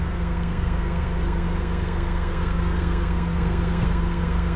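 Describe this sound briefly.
Scania N250UD bus's 9-litre five-cylinder diesel engine running steadily at idle.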